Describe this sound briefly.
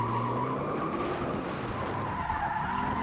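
Drift car's engine revving up and down over and over as it is driven sideways, with long wavering tyre squeals.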